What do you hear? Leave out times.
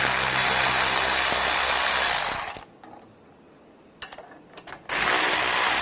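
Power ratchet with a 7 mm hex socket loosening brake caliper slide pins.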